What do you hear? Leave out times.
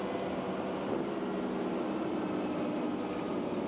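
Inside a 1999 Scania CN113CLL city bus: the engine and drivetrain whine falls steadily in pitch as the bus slows in traffic.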